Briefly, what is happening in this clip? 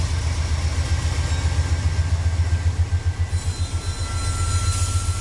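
Freight train passing: two Norfolk Southern GE Dash 9-40CW diesel locomotives with a heavy low rumble.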